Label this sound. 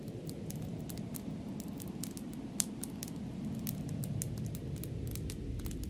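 wind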